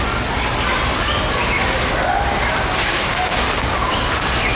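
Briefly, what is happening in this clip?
Forest ambience.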